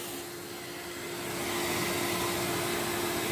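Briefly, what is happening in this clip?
Vacuum cleaner running with its bare hose sucking dirt out of another vacuum cleaner's dust compartment: a steady motor hum under a loud rushing hiss, with scattered clicks and rattles of debris going up the hose.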